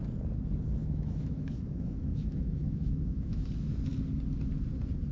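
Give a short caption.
Cat purring steadily while being stroked, a low continuous rumble.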